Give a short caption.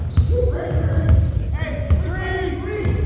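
Basketball game on a hardwood gym floor, echoing in a large hall: a ball bouncing, sneakers squeaking on the floor in short rising-and-falling squeals, and players calling out.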